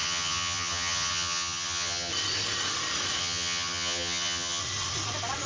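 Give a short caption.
Table saw running steadily with its low motor hum while a solid-wood board is fed through the blade, ripping it lengthwise.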